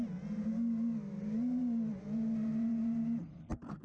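Brushless motors and propellers of an FPV quadcopter (Brother Hobby Returner R6 2306 2450kv motors) whining, the pitch rising and falling with the throttle. About three and a half seconds in the whine cuts out and a quick run of knocks and clatter follows as the quad crashes and tumbles.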